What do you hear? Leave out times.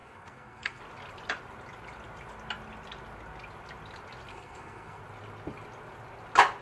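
Chopped onions, tomatoes and chili leaves sizzling softly in olive oil in a frying pan, with scattered clicks and knocks.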